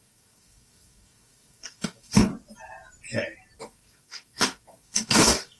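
Cardboard shipping box being handled and its flaps pulled open: a handful of short, sharp knocks and scrapes of cardboard starting about one and a half seconds in, the loudest about five seconds in.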